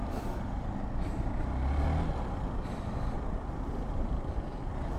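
Wind rushing over the microphone of a moving motorcycle, with engine and road rumble underneath; a deeper rumble swells briefly about two seconds in.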